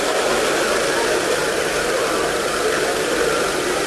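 Steady hiss of background noise from an old recording, with no speech or distinct events.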